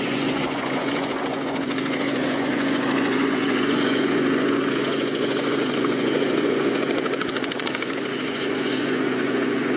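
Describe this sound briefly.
A small two-bladed piston helicopter running with a steady drone of rotor and engine as it lifts off from the field and flies away low.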